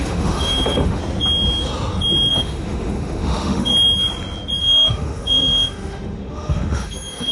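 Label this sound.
smoke alarm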